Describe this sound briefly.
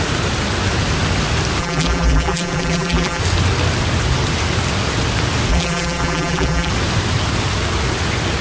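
Steady heavy rain falling, with a dense patter of individual drop ticks over a low steady rumble.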